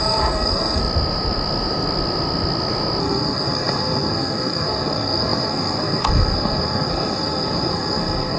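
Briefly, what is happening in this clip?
Steady high-pitched drone of insects.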